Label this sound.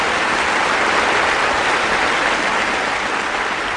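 crowd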